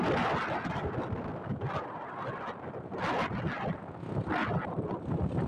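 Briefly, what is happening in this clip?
Wind rushing over the microphone of a phone carried on a moving motor scooter, swelling in gusts, with the ride's traffic noise underneath.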